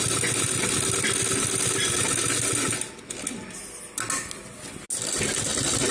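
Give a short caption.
Sahara sewing machine stitching through fabric in two fast, even runs.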